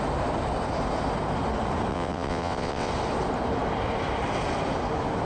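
Passenger train moving away along the track: a steady rumble of coach wheels running on the rails.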